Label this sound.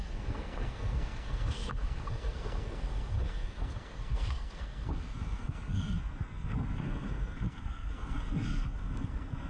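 river rapids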